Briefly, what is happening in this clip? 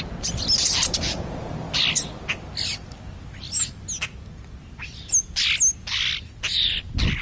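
Birds calling.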